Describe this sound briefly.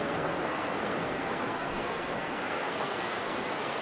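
Ocean surf washing onto a sandy beach.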